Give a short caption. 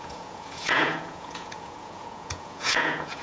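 Kitchen food preparation.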